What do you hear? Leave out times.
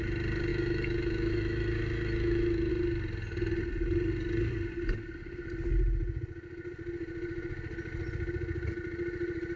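Motorcycle engine running as the bike slows and stands idling.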